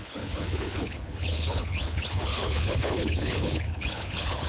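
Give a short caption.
Arrma Granite 4WD RC monster truck driving over dirt, its electric motor whining up and down in pitch as the throttle is worked, over a low rumble.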